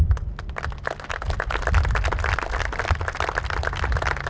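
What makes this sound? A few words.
applause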